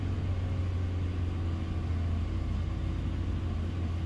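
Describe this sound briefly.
City bus heard from inside the cabin while it drives: a steady low engine and road rumble that eases off and comes back a few times as the bus slows and pulls away.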